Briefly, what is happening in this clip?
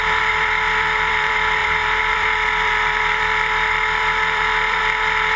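Align T-Rex 550E electric RC helicopter in flight, heard from a GoPro mounted under it: the motor, drive gears and rotor blades make a loud, steady whine of several held tones over a rushing noise.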